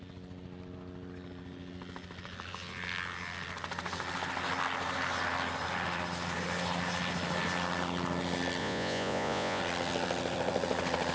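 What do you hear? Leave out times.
Bell 206 JetRanger III helicopter flying in close and low.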